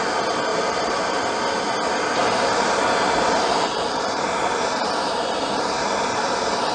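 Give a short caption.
Handheld gas blowtorch flame burning with a steady roaring hiss, heating hardened steel lathe centres to temper them to a light straw colour.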